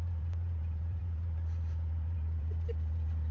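Volkswagen Kombi van driving at night, its engine and road noise heard from inside the cab as a loud, steady low drone that cuts off suddenly near the end.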